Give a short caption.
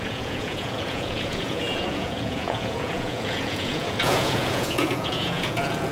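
A coconut-milk sauce sizzling in a wok while it is stirred.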